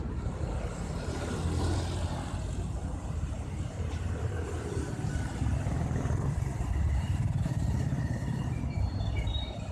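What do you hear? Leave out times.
Busy street traffic: cars and motorbikes passing with a continuous, rising and falling engine rumble.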